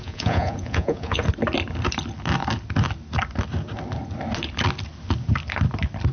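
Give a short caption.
Close-miked chewing of soft yellow stingray liver: a steady run of irregular mouth clicks and smacks.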